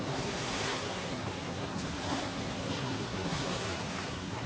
Duna River Ship Beach ZOOM0003
River Ship Beach
Ship, Peoples, beach, soundscape, field-recording, Humans, waves, Peaceful